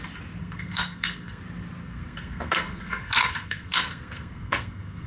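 About seven sharp, irregularly spaced metallic clicks from a torque wrench and socket on a spark plug, as the new plug is tightened to about 12 foot-pounds.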